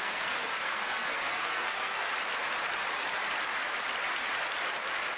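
Studio audience applauding loudly and steadily, reacting to a sketch's punchline.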